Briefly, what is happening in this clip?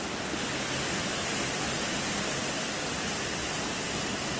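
Heavy rain falling steadily as an Indian Railways electric locomotive hauls a passenger train into the platform.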